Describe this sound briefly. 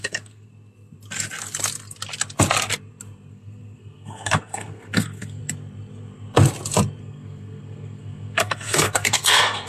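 Plastic scraper scraping thick frost off a freezer's inner wall.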